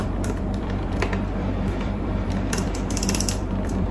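Small cardboard blind box being opened by hand: light clicks, scrapes and rustles of the cardboard flaps and packaging, with a quick run of clicks about three seconds in. A steady low hum runs underneath.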